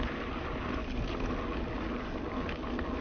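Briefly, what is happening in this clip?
Mountain bike rolling along a dirt singletrack: a steady rush of tyre and wind noise with a constant low hum.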